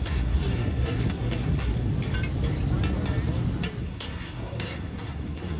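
A metal spatula scrapes and taps quickly on a wide iron pan as oysters are stirred and fried in sizzling oil. A low rumble underneath eases off about three and a half seconds in.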